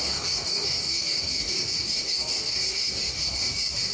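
Cicadas shrilling in a steady, high-pitched chorus that pulses evenly several times a second.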